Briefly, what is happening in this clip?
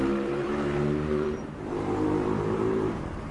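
Car engine accelerating.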